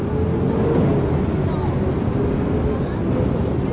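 Steady low rumble of busy city street traffic, with cars passing and no single sound standing out.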